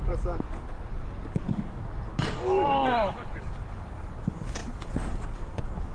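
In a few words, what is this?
football kick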